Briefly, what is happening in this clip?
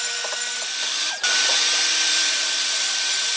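A hand bench plane shaving a red oak panel in a series of short, rasping strokes.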